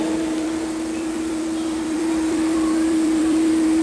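A steady low single-pitched tone from the public-address sound system, swelling slightly over a faint hiss.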